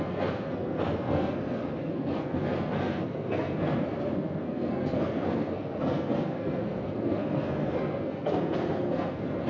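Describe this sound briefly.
Express passenger train running over a steel truss bridge, heard from aboard a coach: a steady loud rumble of wheels on rails with frequent clicks and clacks as the wheels cross rail joints.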